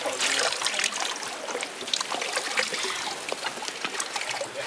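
Seawater trickling and dripping off a swimmer as she climbs a boat's metal swim ladder out of the sea, with scattered small splashes.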